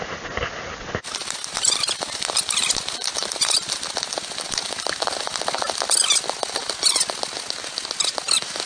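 Rapid, irregular clicks, crackles and scratchy squeaks: handling noise from a small handheld camera carried while walking over grass.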